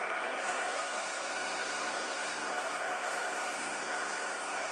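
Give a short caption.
Metal lathe running steadily with a steel bar turning in the chuck: an even whir with a constant high whine from the machine's drive.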